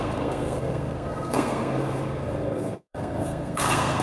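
Badminton rally: racket strings striking the shuttlecock, a softer hit about one and a half seconds in and a sharp, louder hit near the end, over a steady low hum of the hall. The sound cuts out for a moment about three seconds in.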